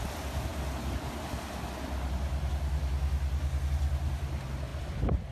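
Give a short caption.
A motorboat's engine running steadily under a boat under way, with wind buffeting the microphone and water rushing past the hull.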